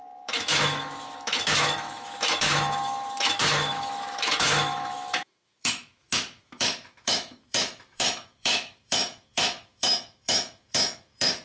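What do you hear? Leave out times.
Hand hammer striking a square punch into hot iron bar on the anvil to punch a square hole.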